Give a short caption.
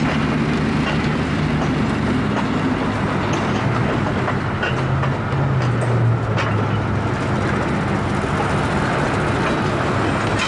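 End-cab diesel switcher locomotive running as it pulls tank cars.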